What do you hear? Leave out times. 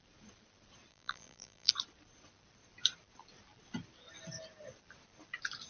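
Close-up eating sounds of rice and greens eaten by hand: scattered sharp mouth smacks and chewing.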